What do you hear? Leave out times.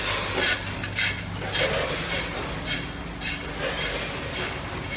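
Quadra-seal bag packing machine for nuts running, with a steady hum under repeated metallic clinking.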